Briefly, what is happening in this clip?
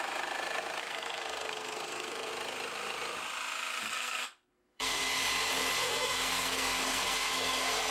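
Bosch Professional jigsaw with an Expert blade cutting slots into 18 mm plywood, running steadily under load.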